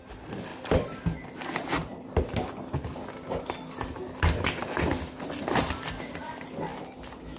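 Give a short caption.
Thin plastic film lid being peeled off a plastic ready-meal tray, with plastic packaging crinkling in the hands: irregular crackles and a few sharper clicks.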